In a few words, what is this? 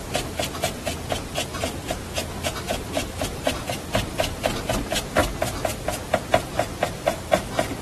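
paintbrush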